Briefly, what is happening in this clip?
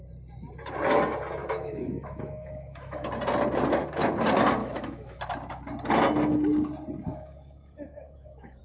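Hitachi 110 MF excavator's diesel engine running with a steady low hum while the machine works, with a person talking in short bursts over it.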